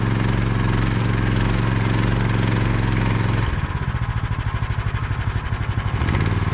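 Snowdog Standard B13 tracked snow machine's engine running under throttle while the buried machine is worked to drive itself out of deep snow. About three seconds in, the steady note drops into a slower throb, then picks back up near the end.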